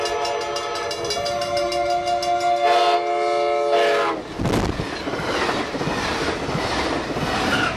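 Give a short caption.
Railroad grade-crossing bell ringing in quick, even strokes as the crossing gates lower.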